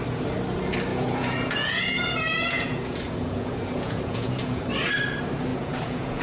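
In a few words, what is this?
animal call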